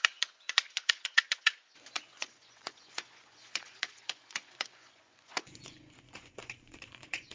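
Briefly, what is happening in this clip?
Pomegranates being broken open and their halves struck with a plastic scoop to knock the seeds out.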